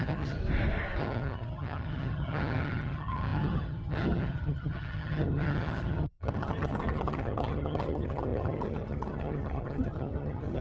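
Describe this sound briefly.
Voices of people talking over a low rumble.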